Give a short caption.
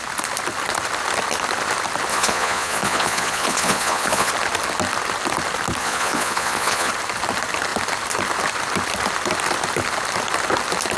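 A wood campfire crackling with scattered sharp pops.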